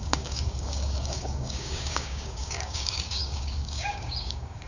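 Footsteps crunching and rustling on dry fallen leaves, in scattered short crackles, over a low rumble of wind on the microphone.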